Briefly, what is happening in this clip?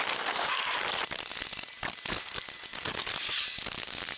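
MG TF being jacked up under its rear subframe: an irregular run of metallic clicks, knocks and scrapes from the jack and stands.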